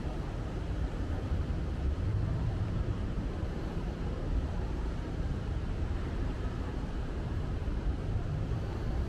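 Shopping mall background ambience: a steady low rumble with faint, indistinct voices of people around.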